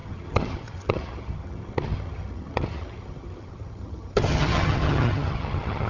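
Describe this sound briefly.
Aerial firework shells bursting.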